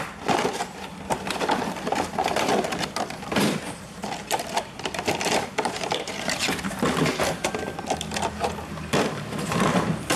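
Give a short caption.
Cardboard box and clear plastic packaging being opened and handled.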